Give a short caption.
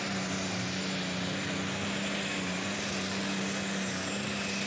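John Deere Super Stock pulling tractor's turbocharged diesel engine running flat out under the load of the sled.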